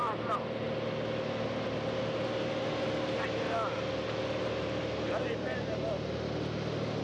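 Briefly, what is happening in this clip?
The steady drone of a small propeller plane's engine and propeller, heard from inside the cabin in flight.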